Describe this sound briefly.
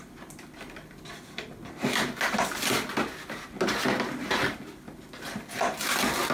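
Cardboard box being handled and opened.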